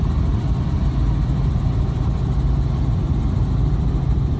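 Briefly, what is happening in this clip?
Light helicopter's engine and rotor droning steadily in level flight, heard from inside the cabin, the sound heavy in the low end and unchanging.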